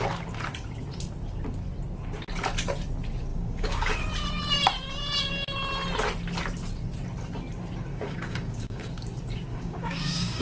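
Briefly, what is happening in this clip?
Wet kitten yowling in distress while being bathed.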